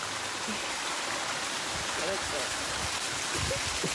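Steady rush of running water, with faint voices in the background.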